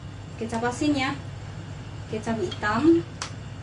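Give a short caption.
Seasoning bottles handled over a steel stew pot.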